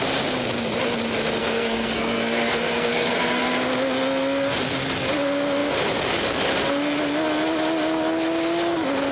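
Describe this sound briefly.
Radical SR3 race car's engine at full throttle, climbing in pitch and dropping back at several quick upshifts, with heavy wind rush.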